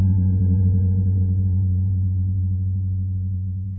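Deep, steady drone on the soundtrack, with a wavering tone above it, fading slowly toward the end.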